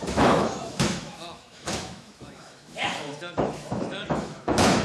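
Wrestlers' bodies hitting the ring mat: a run of heavy thuds and slams about half a second to a second apart, with the ring boards ringing briefly after each, mixed with shouting.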